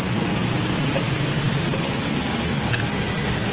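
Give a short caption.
Steady low mechanical rumble, like engine or traffic noise.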